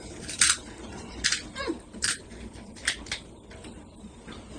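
Close-up king crab leg eating sounds: about five short, sharp crackling sucks and snips as meat is pulled from the shell and shell is cut or cracked.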